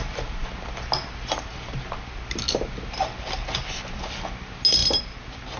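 Small metal and plastic GoPro mount parts clinking and clicking as they are taken out of a soft case and set down on a mat, with a louder ringing metallic clink about four and a half seconds in.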